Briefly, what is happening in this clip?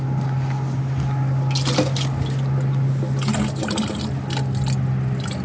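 Water pouring and splashing over a steady low hum.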